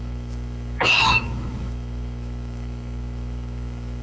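A single short, sharp throat sound from a person, like a cough or throat-clear, about a second in, heard through video-call audio over a steady low electrical hum.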